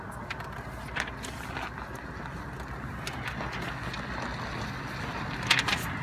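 Steady low outdoor background noise with a few short, crisp rustles and clicks of paper sheets being leafed through, the sharpest near the end.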